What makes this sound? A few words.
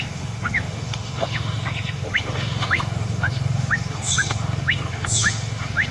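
animal chirps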